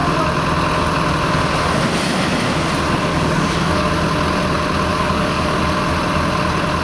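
Diesel engines of truck-mounted mobile cranes running steadily under load as they lift and turn a heavy scrap-shear frame.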